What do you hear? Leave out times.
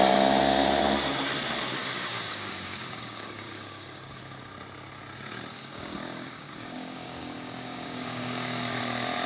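Homemade mini moped powered by a two-stroke chainsaw engine riding by, its engine note rising and falling with the throttle.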